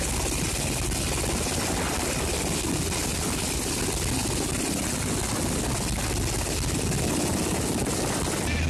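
A Black Hawk helicopter running on the ground close by, its turbines and turning rotor making a loud, steady noise. Near the end this gives way to a steady low engine hum.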